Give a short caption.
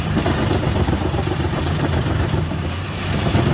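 Doppstadt DH 910 Super Panther wood chipper running steadily as it chips logs, its engine droning under a rushing noise.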